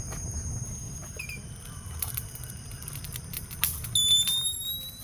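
Tropical forest ambience: a steady high-pitched insect drone over a low rush of water. About three and a half seconds in there is a sharp click, followed by a short whistled call, under a second long, that rises slightly in pitch.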